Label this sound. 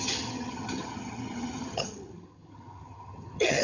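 garbage truck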